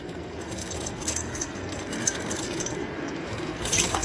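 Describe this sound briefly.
Budgerigars pecking and shuffling in a tray of seed: a few short sharp ticks and scratches from their beaks and feet.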